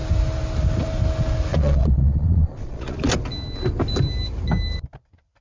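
Car's electric sunroof motor whining steadily as the sunroof closes, stopping with a small clunk about one and a half seconds in. Then come clicks from the automatic gear selector being moved and a few short high beeps from the car, before the sound cuts off suddenly.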